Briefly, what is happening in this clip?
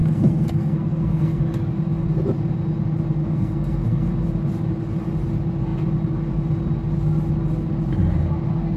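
Steady low machine hum in the background, with a few faint clicks and a tap as the plastic cover of a Bluetooth speaker is fitted and turned into its latches.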